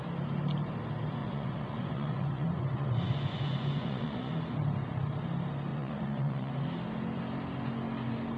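Steady low rumble of road traffic on the highway below, heard through a closed window, with a passing swell about two and a half to four and a half seconds in.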